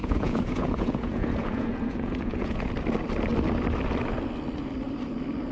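Mountain bike rolling fast down a dirt and rock trail: tyres rumbling and the bike rattling over rough ground, with wind buffeting the camera microphone.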